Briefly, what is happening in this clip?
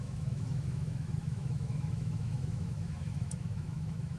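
Steady low rumble throughout.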